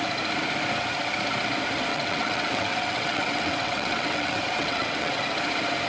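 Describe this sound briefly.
Electric food processor motor running steadily under load as it kneads a ball of wheat-flour dough in its bowl: an even hum with a steady whine.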